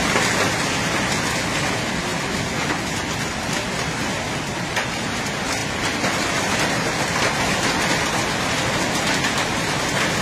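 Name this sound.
rain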